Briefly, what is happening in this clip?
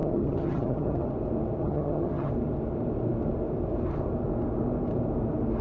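Car cruising on an elevated expressway, heard inside the cabin: a steady road rumble and drivetrain hum.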